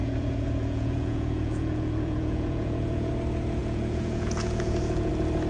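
Steady low hum of the Mercedes-AMG GT53's 3.0-litre turbocharged inline-six idling.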